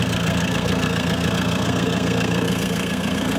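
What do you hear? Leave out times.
VW AHU 1.9 TDI four-cylinder turbodiesel engine, newly swapped into a T25 camper, idling steadily.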